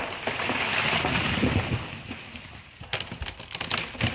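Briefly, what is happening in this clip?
Large silver maple limb cracking and splitting as it gives way under a chainsaw cut: a dense run of sharp cracks.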